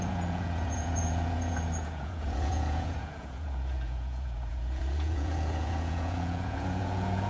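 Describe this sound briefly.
Caterpillar D6R XL crawler bulldozer's diesel engine working under load as the dozer pushes soil and a felled log.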